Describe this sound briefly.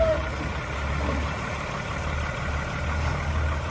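2007 Hino box truck's diesel engine running steadily as the truck is driven slowly across gravel, with a few short sharp hisses or knocks.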